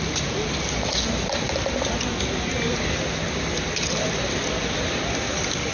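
Outdoor town street ambience: a steady background hush, with two sharp clinks about a second in and a few lighter ticks after.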